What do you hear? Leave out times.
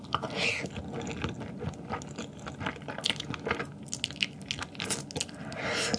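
Close-miked eating: wet chewing and smacking mouth sounds, a rapid irregular run of small clicks and squelches, with a few louder bursts.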